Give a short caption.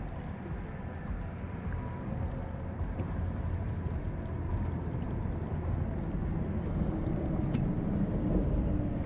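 Small waves lapping and washing against the rocks at the foot of a seawall, with wind noise on the microphone.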